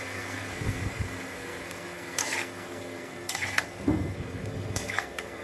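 Metal spatula stirring and scraping against a metal kadai as shrimp fry in oil, over a steady sizzle; three louder scrapes come in the middle, with a couple of dull knocks of the spatula.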